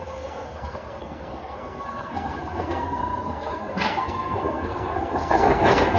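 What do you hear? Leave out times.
Tram running on street rails with a steady whine that wavers slightly in pitch, growing louder.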